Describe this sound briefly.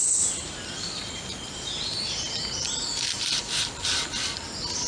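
Machete chopping a bunch of green leaves against a wooden log, in short runs of quick strokes with pauses between. Birds chirp throughout.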